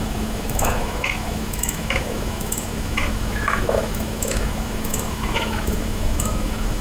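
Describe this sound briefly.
Computer mouse clicking at irregular intervals, sometimes several clicks close together, over a steady faint electrical hum.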